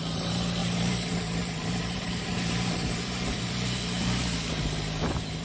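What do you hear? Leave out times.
Boat engine running steadily while under way, its low drone shifting slightly in pitch now and then, over a constant hiss of wind and water.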